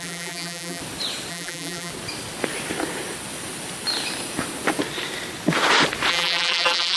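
Footsteps crunching through dry leaf litter, starting about five and a half seconds in and growing loud and crackly. Before them, only a few faint, short, high falling chirps.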